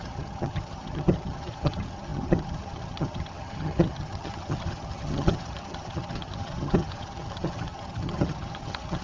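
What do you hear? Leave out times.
Rain on a stopped car, heard from inside the cabin.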